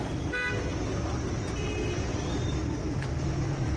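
A vehicle horn gives one short toot about half a second in, over a steady low rumble of engines and traffic.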